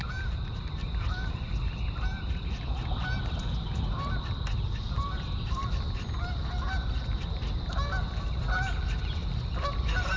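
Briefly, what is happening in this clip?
Waterfowl calling in the background.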